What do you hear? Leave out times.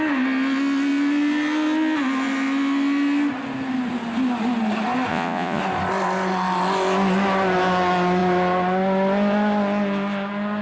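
Škoda Octavia Kit Car's two-litre four-cylinder racing engine at high revs, its pitch climbing and falling again and again as it is run through the gears and eased for corners.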